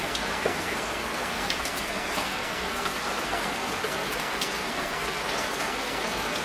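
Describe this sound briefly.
Steady rain falling on broad leaves and garden plants: a dense, even hiss with frequent sharp ticks of single drops landing close by.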